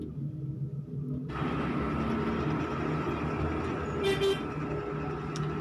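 Street traffic: a motor vehicle engine running close by, with the noise rising sharply about one and a half seconds in, and a brief horn toot about four seconds in.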